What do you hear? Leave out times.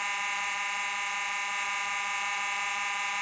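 Two Faraday 6226-W mechanical fire alarm horns sounding together with a loud, steady, buzzing blare.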